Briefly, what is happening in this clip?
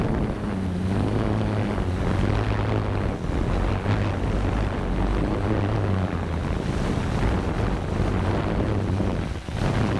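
Camera drone's propellers and motors buzzing loudly close to the microphone, their pitch stepping up and down as the motors adjust, with wind noise over it.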